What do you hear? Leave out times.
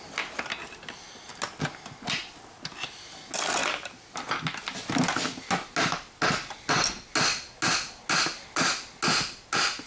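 Hammer blows on the aluminium housing of a seized Denso 10P30-style automotive A/C compressor, driving its two halves apart.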